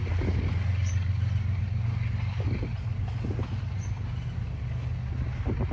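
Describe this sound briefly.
Freight train rolling past: a steady low rumble of cars on the rails, with a few short bouts of clatter.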